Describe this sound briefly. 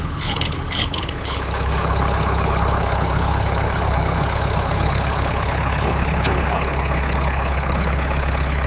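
A truck engine runs steadily.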